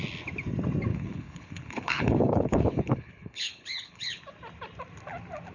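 Rose-ringed (Indian ringneck) parakeets flapping their wings in bursts as they land and shuffle around a food plate, loudest about one and a half seconds in. A quick run of high-pitched calls follows just past the middle, then softer, lower calls.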